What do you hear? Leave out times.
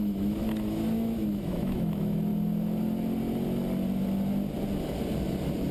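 Peugeot 309 GTI 16's 16-valve four-cylinder engine under load on a lap, heard from inside the cabin.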